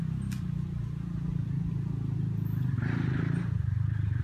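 A motor vehicle's engine idling, a steady low rumble of even pulses.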